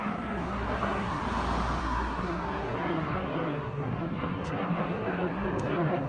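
A vehicle engine running steadily. A broad swell of noise rises and falls about a half to two and a half seconds in, and a few light clicks come near the end.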